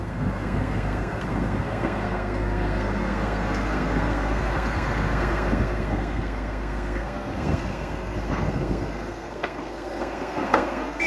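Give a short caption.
Kato HD450SEV hydraulic excavator's diesel engine running steadily while it works.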